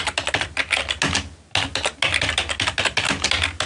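Typing on a laptop keyboard: quick, irregular key clicks, with a short pause about one and a half seconds in.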